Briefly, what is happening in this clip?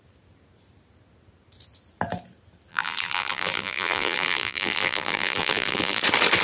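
Foil-lined plastic snack wrappers crinkling and tearing as they are opened by hand. The sound comes in loud bursts.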